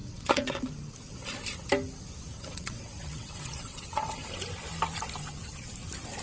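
River water sloshing and trickling as a wading man handles and pushes a floating basin hung with plastic bottles. A few sharp knocks, each with a short ring, come over the water; the loudest are about half a second and one and a half seconds in.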